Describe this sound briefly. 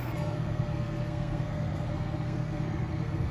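Ford Super Duty pickup's engine running as the truck backs a stock trailer in.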